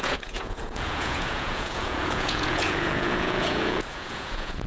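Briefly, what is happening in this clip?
Folding sawhorses being set up and a sheet of half-inch plywood handled and laid across them: knocks and clatter.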